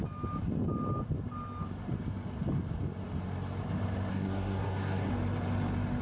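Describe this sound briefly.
Broce BB250B road broom's engine running steadily.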